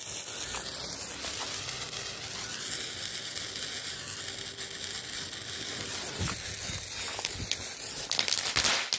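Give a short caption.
Crackling cone fountain firework (a multi-colour ground fountain) burning: a steady rushing hiss of sparks.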